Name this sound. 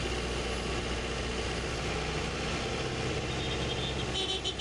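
bus engine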